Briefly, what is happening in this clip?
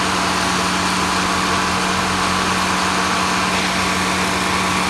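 Large circular sawmill running steadily, its engine and spinning blade giving an even, unchanging hum.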